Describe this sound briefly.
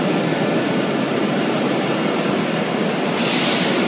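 Steady machine noise from a PADE five-axis CNC router as its head travels around a wooden tub-shaped workpiece.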